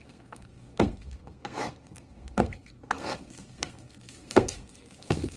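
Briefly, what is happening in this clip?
Plastic wrapping crinkling and tearing as sealed boxes of basketball trading cards are unwrapped, in irregular short crackles and rustles.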